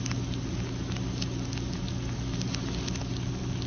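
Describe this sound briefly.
Pizza rolls faintly sizzling on a baking sheet, with many small scattered crackles and pops.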